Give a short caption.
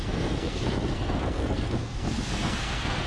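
Wind buffeting the camera microphone over the rushing wash of a boat's churning wake, a steady, dense rumble.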